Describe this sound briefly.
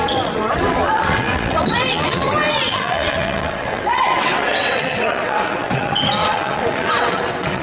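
Basketball game sounds in a large gymnasium: a ball bouncing on the hardwood court amid players and spectators calling out, all echoing in the hall.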